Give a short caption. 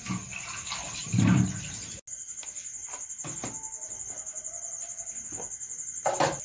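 Batter of gram flour and rice flour being mixed by hand in an aluminium bowl: scattered knocks and clatter against the bowl.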